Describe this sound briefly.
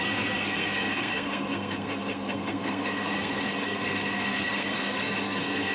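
Bandsaw running steadily with a whine while a piece of buffalo horn is fed slowly through the blade.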